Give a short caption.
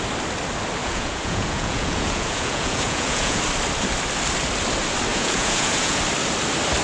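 Whitewater rapids rushing steadily around a kayak.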